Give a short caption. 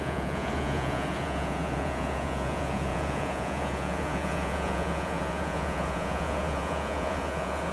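Tamco All New Pro Z3000 combine harvester's Isuzu 6BG1 six-cylinder diesel running steadily under load while cutting rice, with the whir of its threshing machinery.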